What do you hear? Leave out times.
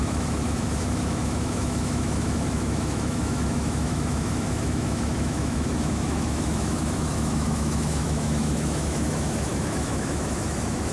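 Threshing machine running steadily at work, a constant loud mechanical drone with a steady hum.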